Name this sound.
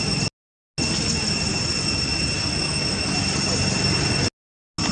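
insects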